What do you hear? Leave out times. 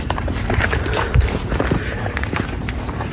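Footsteps walking along a dirt path, irregular short scuffs and crunches.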